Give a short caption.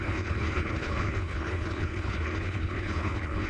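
Honda RC51's V-twin engine at track speed, its pitch climbing and falling repeatedly with throttle and gear changes.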